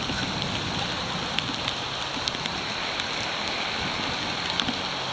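Heavy rain pouring steadily, mixed with the rush and splash of floodwater as a bicycle rolls through a flooded street, with scattered sharp ticks of raindrops.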